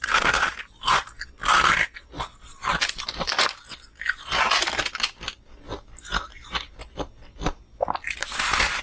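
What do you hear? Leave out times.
Close-miked biting and chewing of frosted, coloured moulded ice: crisp, dense crunching that goes on without a break.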